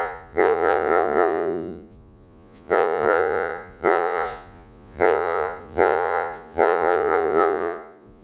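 A dog barking, seven loud barks in uneven groups, each trailing off over about half a second.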